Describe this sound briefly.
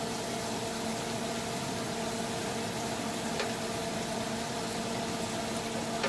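Black tiger shrimp sizzling in garlic butter in a grill pan, with a handful of sharp taps as a wooden spatula turns them against the pan. A steady hum runs underneath.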